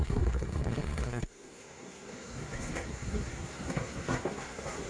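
MIG welding arc on steel crackling and spitting for about a second and a half, then cutting off abruptly. After that comes a quieter hiss with a steady hum and scattered crackles.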